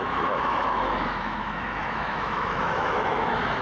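Cars passing on a road: a steady rush of tyre and engine noise that swells and fades as they go by, loudest about a second in.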